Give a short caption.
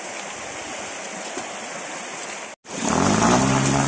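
Steady hiss of running water and rain.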